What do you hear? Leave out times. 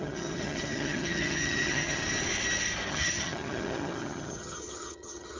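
A 1928 American Tool 36-inch bandsaw cutting a spoon blank of ash wood, a dense steady cutting noise with a thin whine.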